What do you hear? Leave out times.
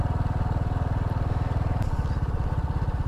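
Small scooter engine running steadily at low road speed, with an even, rapid pulsing exhaust note.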